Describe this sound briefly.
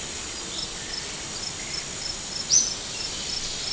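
Steady high-pitched insect chorus.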